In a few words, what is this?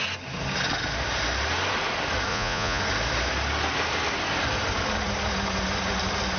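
car engine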